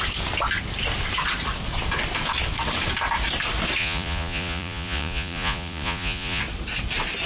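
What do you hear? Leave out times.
Irregular small clicks, scrapes and rustles of hands handling ice-fishing tackle and clothing, over a low steady rumble.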